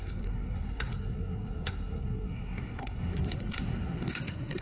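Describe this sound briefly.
Food-preparation sounds over a steady low hum.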